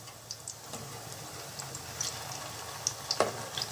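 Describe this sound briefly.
Dough patties deep-frying in hot oil: a steady sizzle with scattered sharp pops and crackles.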